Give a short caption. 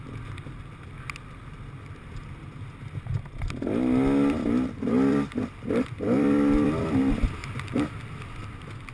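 2014 KTM 250 XC-W two-stroke enduro engine under a rider's throttle, revving up and falling back in short repeated bursts.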